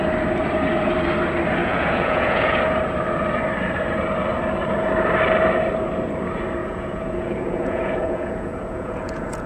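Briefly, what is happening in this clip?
Aérospatiale SA365N1 Dauphin twin-turbine helicopter climbing away after take-off.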